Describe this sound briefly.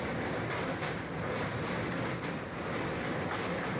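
Indian Railways train running over the old iron Yamuna rail bridge: a steady loud rumble with the clatter of wheels over rail joints.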